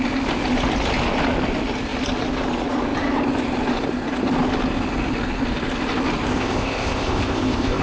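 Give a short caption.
Mountain bike ridden over a dirt trail, heard from a camera mounted on the bike: a steady rumble of tyres on the ground with the bike's rattling, which runs unbroken.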